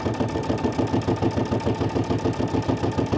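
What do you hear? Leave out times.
Brother Innov-is V5 sewing machine running at a steady speed, stitching a seam through cushion fabric with a fast, even beat of needle strokes.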